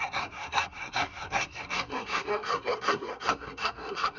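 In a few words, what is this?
hand tool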